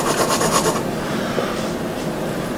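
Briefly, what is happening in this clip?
A pencil shading on drawing paper, heard up close.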